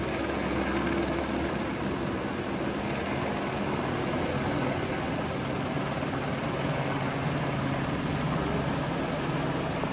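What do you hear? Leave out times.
Light single-rotor helicopter flying low overhead, its rotor and engine drone steady throughout.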